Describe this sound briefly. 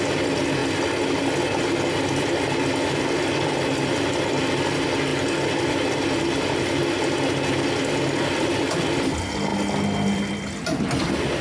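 Miele Novotronic W715 front-loading washing machine rinsing a double duvet.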